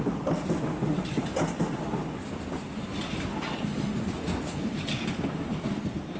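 Hamburg U-Bahn DT5 train rolling away, its wheels clicking over rail joints at uneven intervals above a steady rumble that fades gradually as it recedes.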